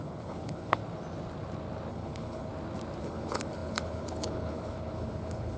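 Steady low outdoor rumble with a faint steady hum, broken by a few brief faint clicks, one about a second in and a small cluster past the middle.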